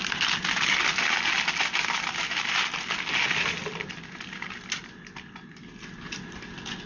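Plastic instant-noodle packet crinkling loudly as it is handled and the dry noodle blocks are tipped out into a pot of water. The crinkling dies away about three and a half seconds in, leaving a quieter steady hiss.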